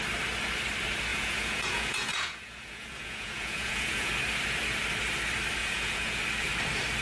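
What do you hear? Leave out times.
Chicken strips and sliced mushrooms sizzling steadily in skillets on a gas stove, with clacks and scrapes of a spatula and fork against the pans as the food is turned.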